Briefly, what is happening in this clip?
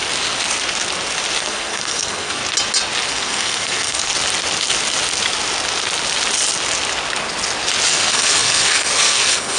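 Hokkaido pumpkin and kale sizzling in a frying pan over a wood fire.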